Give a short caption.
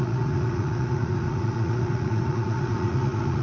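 Rooftop HVAC unit running with its fans on: a steady low hum with a faint steady whine above it.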